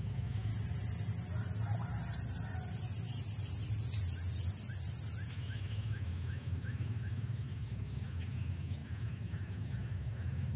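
Steady high-pitched insect drone, such as crickets or cicadas, with a low hum beneath it and a short series of faint rising chirps about five to seven seconds in.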